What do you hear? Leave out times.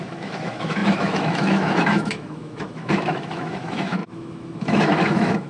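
Excavator-mounted auger boring into rocky ground: uneven grinding and scraping of the auger against rock, swelling and easing in surges, over the steady hum of the excavator's engine.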